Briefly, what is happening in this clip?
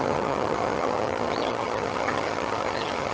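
Wind rushing through a bamboo grove.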